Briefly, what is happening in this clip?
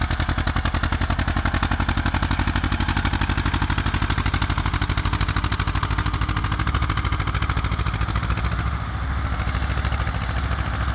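Farm tractor diesel engines running in the field: a steady engine note with a fast even firing pulse.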